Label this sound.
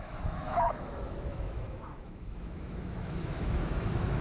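dog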